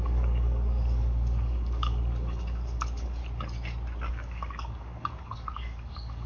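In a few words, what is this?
dog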